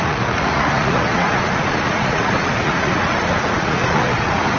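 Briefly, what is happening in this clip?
Steady outdoor background noise with no distinct events.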